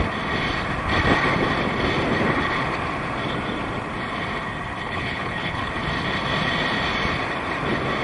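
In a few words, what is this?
wind noise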